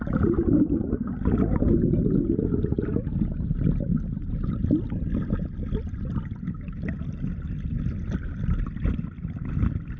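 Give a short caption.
Stream water rushing and sloshing close to the microphone, with an irregular low rumble.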